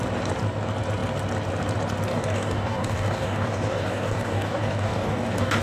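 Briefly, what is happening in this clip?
Steady hum of an induction cooktop under a stainless steel pot of soup bubbling at the boil, with a few sharp clinks of a ladle against the pot.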